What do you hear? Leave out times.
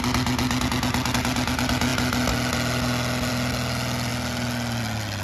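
John Deere pulling tractor's engine running flat out as it hauls a weight-transfer sled down the pulling track.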